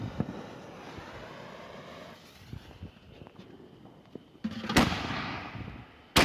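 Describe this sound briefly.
5-inch Nishiki willow canister artillery shells going off.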